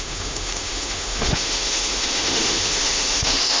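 Thick chicken curry sizzling in a metal kadai as it is stirred with a metal spoon, the spoon knocking sharply against the pan twice, about one and a half seconds in and near the end.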